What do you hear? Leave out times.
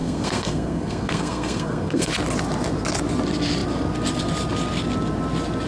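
Origami paper modules being handled, folded and tucked together: paper rustling and creasing, with scattered crisp crackles and snaps.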